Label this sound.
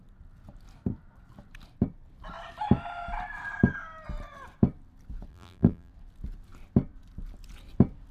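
knife chopping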